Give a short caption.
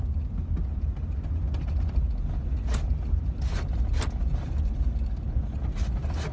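Chevrolet Silverado pickup driving at about 30 mph in reduced engine power mode, heard from inside the cab: a steady low rumble of engine and road noise with scattered knocks and rattles.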